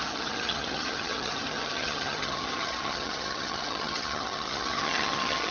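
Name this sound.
bathtub filling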